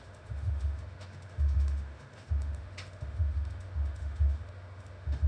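Computer keyboard and mouse being worked, heard mostly as dull low thumps every second or so, with a few faint sharper clicks.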